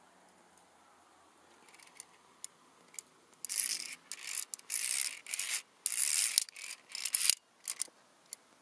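Via ferrata carabiner scraping and grating along the steel safety cable in a run of rasping bursts lasting about four seconds, with a few metallic clicks before and after.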